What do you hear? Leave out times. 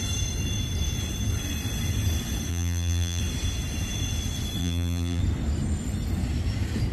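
Freight train of autorack cars rolling past, a steady low rumble of steel wheels on the rails. High-pitched metal squeals come and go over it.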